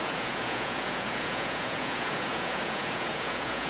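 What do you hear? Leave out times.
Steady rushing noise of a fish-processing line at work: conveyors, machinery and running rinse water, with a faint steady high whine.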